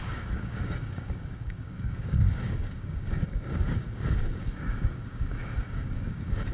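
ATV engine running at low revs, a steady low rumble, with wind buffeting the microphone. A dull bump comes about two seconds in.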